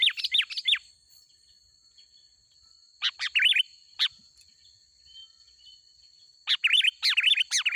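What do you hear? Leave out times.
Sooty-headed bulbul (kutilang) calling in fast, chattering bursts of rapid notes.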